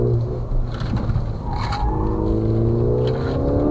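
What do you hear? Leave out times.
Car engine heard from inside the cabin during a cone slalom run, revving up again and again in rising pulls and dropping back between them, with brief tyre squeals and rattling clicks from the cabin.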